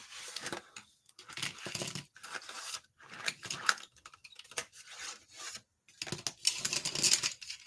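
Packaging of a pencil set being handled and opened: irregular bouts of rustling and tearing.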